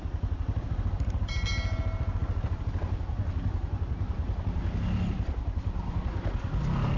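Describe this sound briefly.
Motorcycle engine running under way, with heavy wind buffeting on the bike-mounted microphone.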